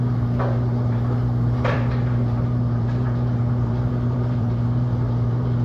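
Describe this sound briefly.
Dishes and kitchen things knocking and clinking at a sink.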